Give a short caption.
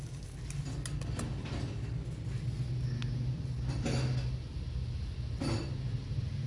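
A low, steady rumble, with a few faint clicks and rustles over it.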